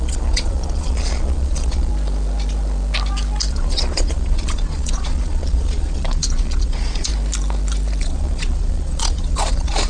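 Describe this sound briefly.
Close-miked eating sounds: a person chewing food, with scattered crunchy bites and small mouth clicks, over a steady low electrical hum.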